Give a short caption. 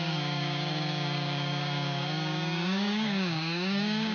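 Two Stihl chainsaws, a 462 and a 400C, cutting through oak logs at the same time. The engines run at high revs, with their pitch dropping as the chains bite into the wood and climbing again as they clear, and the throttle eases off a few times between cuts.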